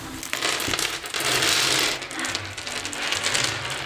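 Crinkly plastic candy bag rustling and being pulled open, with a clatter of small jelly sticks spilling onto the tabletop. The sound is a dense crackle of many small clicks, loudest a little over a second in.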